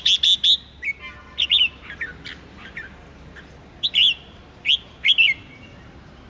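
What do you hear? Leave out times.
Red-whiskered bulbul singing.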